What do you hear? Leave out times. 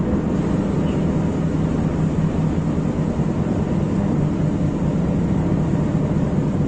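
Interior of an EN57 electric multiple unit's motor car running at speed: a steady hum from the traction motors and gearing over the rumble of wheels on the rails.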